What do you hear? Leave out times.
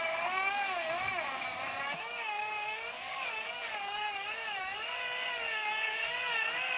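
Electric motor and gearbox of a radio-controlled truck whining as it crawls under load, the pitch rising and falling constantly as the throttle is worked.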